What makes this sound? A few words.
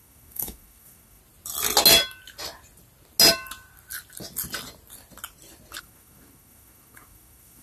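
fork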